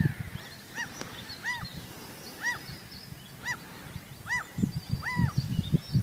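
A bird calling over and over, about once a second, each call a short note that rises and falls in pitch, with faint higher chirps of smaller birds.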